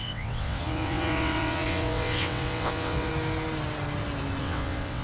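Electric RC plane's Tower Pro 2408-21 brushless motor and propeller spooling up with a quickly rising whine, then running at a steady pitched drone as it flies, easing slightly lower in pitch after about three and a half seconds.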